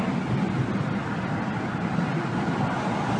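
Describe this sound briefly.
Steady road noise inside a moving car's cabin: tyres on the road and the engine running, with no break.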